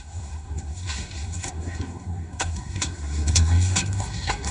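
A man chewing a big mouthful of pizza, with scattered small mouth clicks and smacks, over a steady low hum in a car cabin.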